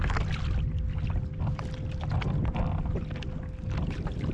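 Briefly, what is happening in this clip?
Wind rumbling on the microphone aboard a fishing kayak at sea, with irregular splashes and knocks of water against the hull over a faint steady hum.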